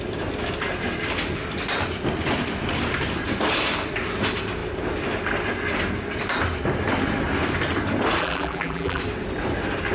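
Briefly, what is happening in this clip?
Hand-fed flatbed cylinder letterpress printing press running.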